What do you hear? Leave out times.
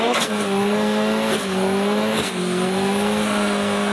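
Heavily turbocharged Volvo 745 (big Holset HX40 turbo) doing a burnout pull, wheels spinning: the engine revs climb and fall back several times.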